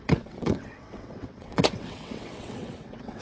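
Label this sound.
knocking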